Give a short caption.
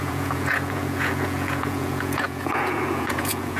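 A handful of light, irregular clicks and taps from small condiment bottles being handled and shaken over a taco, over a steady low hum.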